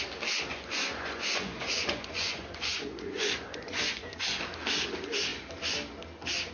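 Hand-pumped water spray bottle squeezed again and again, a hiss of mist about twice a second.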